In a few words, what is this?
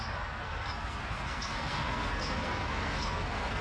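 footsteps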